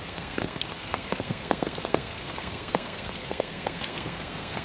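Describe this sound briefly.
Mountain stream cascading: a steady rush of water over rocks with many small splashes and drips.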